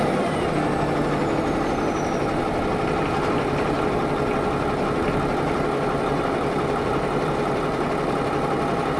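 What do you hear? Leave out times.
Cummins ISM 10.8 L diesel engine of a 2005 Orion V transit bus running loud on the move.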